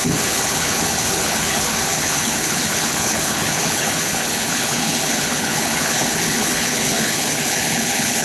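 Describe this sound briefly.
A sawmill's vertical band saw and its machinery running with a steady, bright noise and no clear pitch.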